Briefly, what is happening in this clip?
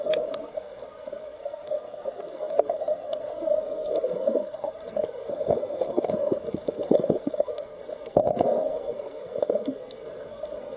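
Muffled underwater sound from a camera filming below the surface: continuous gurgling and sloshing of water, swelling and fading irregularly, with faint scattered clicks.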